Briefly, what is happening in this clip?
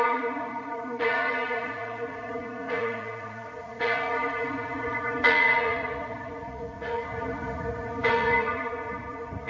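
A single large swinging church bell, over 3000 kg and 176 cm across with a strike note of B-flat (b0), rung alone.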